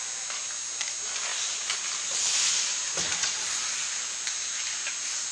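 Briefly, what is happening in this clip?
Ice hockey pickup game: skate blades scraping the ice with a steady hiss, broken by several sharp clacks of sticks and pucks striking.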